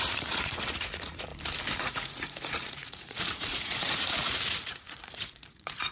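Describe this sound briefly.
Thin clear plastic bag crinkling as hands rummage through it, with loose plastic toy pieces knocking together inside.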